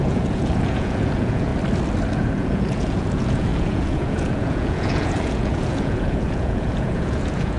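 Steady low rumble of a large ferry under way, with wind buffeting the microphone.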